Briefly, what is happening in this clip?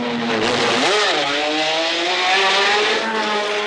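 1977 Formula One cars racing past, the Ferrari 312T2's flat-12 and the Wolf WR1's Cosworth DFV V8, engines revving hard. The engine pitch climbs and drops repeatedly as the cars accelerate, change gear and pass.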